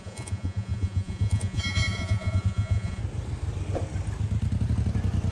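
Motorcycle engine running at low speed with a steady low throb. About two seconds in, a bell rings once, its ringing fading over about a second.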